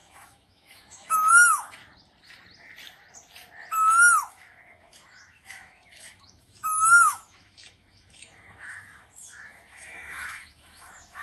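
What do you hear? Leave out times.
Male Asian koel calling.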